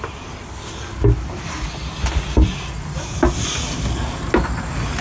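Footsteps on a sailboat's wooden companionway steps as someone climbs out of the cabin: four dull thumps about a second apart.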